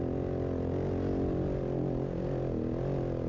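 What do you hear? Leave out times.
Yamaha WR250F dirt bike's single-cylinder four-stroke engine running under way on a trail.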